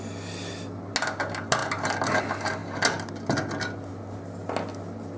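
Small metal parts clinking and rattling against a tumble dryer's sheet-steel panel as screws and a metal bracket are handled: a quick run of clicks for a couple of seconds, then a few more near the end.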